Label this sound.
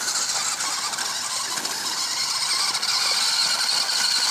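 RC tractor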